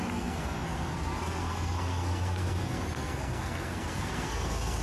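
Steady low outdoor rumble: a breeze buffeting the phone's microphone, mixed with road traffic.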